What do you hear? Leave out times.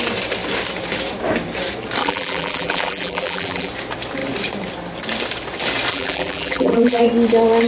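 Rummaging through small hard plastic pieces.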